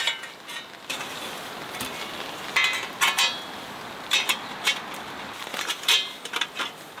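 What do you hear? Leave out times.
Folding stainless-steel camping grill being unfolded and assembled by gloved hands: thin sheet-metal panels clanking and clinking against each other in scattered knocks.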